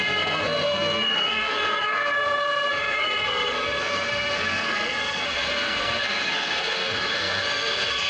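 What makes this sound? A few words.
toy siren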